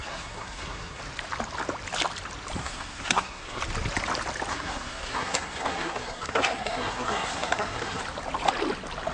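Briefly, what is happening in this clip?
Water splashing and trickling around a kayak, with irregular splashes throughout.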